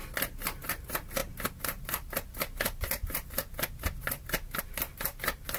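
A tarot deck being shuffled overhand: a quick, even run of small card clicks, about five or six a second.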